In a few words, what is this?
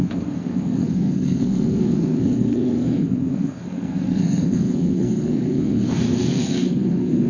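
vehicle engine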